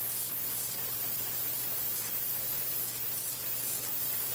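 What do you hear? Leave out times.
Pencil painting machine running.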